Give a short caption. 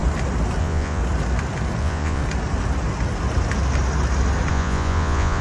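Steady wind rumble on the microphone with the tyre noise of a bicycle rolling along a paved cycle lane, and scattered faint ticks.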